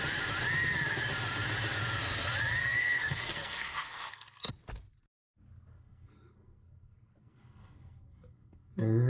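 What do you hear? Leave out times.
Electric drill running a 1-3/8 inch (35 mm) hole saw through the car's sheet-metal firewall, cutting the hole for a clutch master cylinder.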